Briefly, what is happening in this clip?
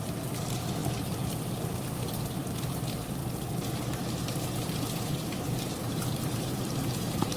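Heavy rain falling steadily, a constant hiss of rain on the ground and on standing floodwater.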